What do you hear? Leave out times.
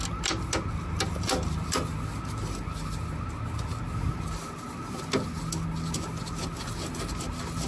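An engine running steadily.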